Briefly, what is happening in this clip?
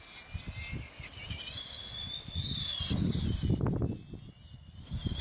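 Gusty wind buffeting the microphone, rising and falling in strong gusts. Above it runs a continuous high-pitched whistle made of several tones that slowly waver up and down in pitch.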